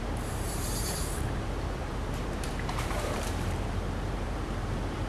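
Steady rush of a shallow stream running over rocks, with a brief splashy hiss about half a second in and a few small splashes around three seconds in, as a caught brown trout is handled in the water.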